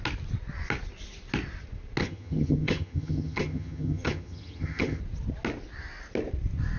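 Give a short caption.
A long wooden pole beating a heap of dry clay soil to break up the clods.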